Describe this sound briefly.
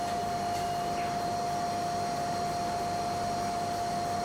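Dust-extraction vacuum running steadily with a constant whine, under the scraping of a hand sanding board with P120 paper over body filler on a car door.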